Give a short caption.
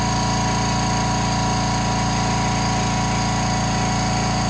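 California Air Tools twin-tank oil-free air compressor running steadily, filling its tanks.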